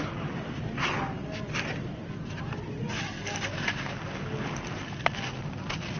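Dry molded red sand crumbling under bare hands: gritty rustling and crackling as fingers rake loose grit, with several short swishes, then crunching as a sand cylinder is squeezed and breaks apart, and a sharp click near the end.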